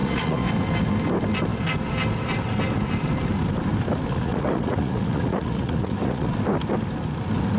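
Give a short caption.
Wind buffeting the microphone of an action camera mounted on a moving road bike, a steady low rumble mixed with tyre and road noise, with scattered sharp clicks and knocks from the bike going over bumps.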